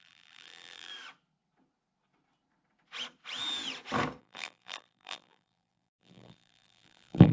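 Power drill running in two short bursts, its motor whine rising and then falling, followed by a few sharp clicks. A loud knock comes near the end.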